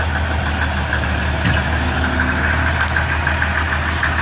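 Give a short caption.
Old flatbed truck's engine running slowly, pulling a wooden house on its bed and a trailing dolly, with a few sharp clacks.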